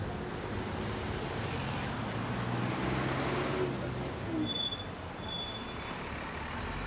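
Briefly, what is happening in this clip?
City street traffic.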